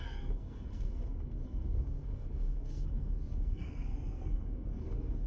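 Jeep driving slowly through soft river-bed sand, a steady low engine and drivetrain rumble heard from inside the closed cab.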